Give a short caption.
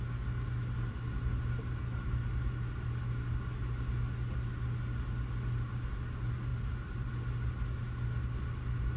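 Steady low rumble of a car driving, with even road and engine noise that holds constant throughout.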